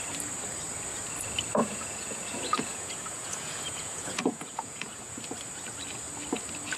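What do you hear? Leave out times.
Steady high-pitched drone of insects, with scattered sharp clicks and knocks throughout.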